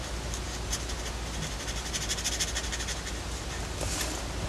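Marker nib scratching faintly on sketchbook paper in short strokes as an area is coloured in, with a few sharp clicks near the end.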